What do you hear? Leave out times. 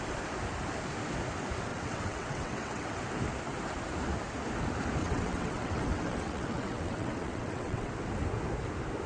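Muddy floodwater rushing and churning down a street in a storm: a steady, unbroken rushing.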